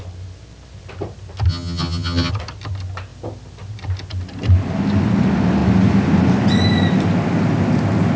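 Keys clicking irregularly on a computer keyboard as text is typed. About four and a half seconds in this gives way to steady outdoor background noise with a low hum, and two short high arched calls sound near the end.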